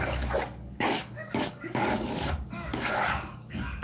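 Metal spoon stirring a wet dressing mixture of bread, eggs and buttermilk in a plastic bowl: squelching and scraping, with irregular knocks of the spoon against the bowl.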